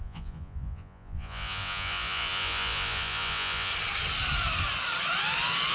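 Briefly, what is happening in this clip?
Cordless drill driving a screw through a galvanized metal corner bracket into a wooden board.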